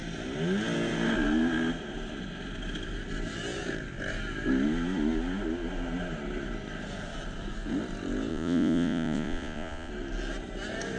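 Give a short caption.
Motocross bike engine racing, revving up and falling back over and over through the gears and corners.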